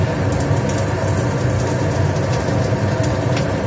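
Kitchen range hood fan running with a steady low drone, with a few faint light ticks over it.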